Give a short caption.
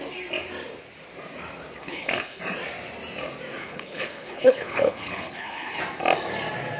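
Domestic pigs grunting in a pen, a run of irregular short calls.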